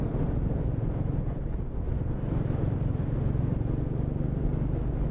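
Motorcycle engine running steadily while riding at cruising speed, with wind rushing over the microphone.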